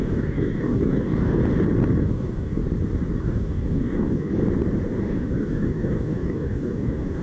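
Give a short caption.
Wind rushing over the microphone of a paraglider pilot's action camera in steady flight: a continuous low rumble.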